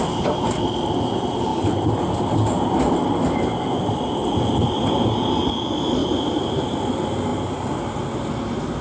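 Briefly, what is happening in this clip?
Alstom Citadis trams on street track.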